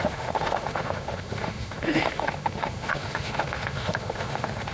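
A dog eating dry kibble from a plastic bowl: irregular crunching and sharp clicks of kibble, several a second.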